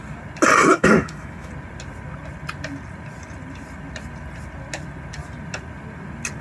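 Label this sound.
cough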